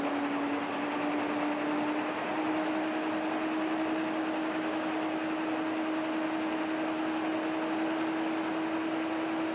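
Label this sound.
vehicle engine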